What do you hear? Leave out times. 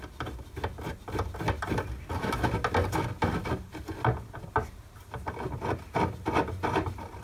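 Metal parts of a ball screw assembly being handled and turned by hand as the screw end is fitted into its bearing support block.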